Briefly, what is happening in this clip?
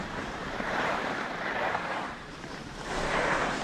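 Skis scraping and hissing over groomed snow on a downhill run, swelling and fading with each turn, with wind buffeting the microphone.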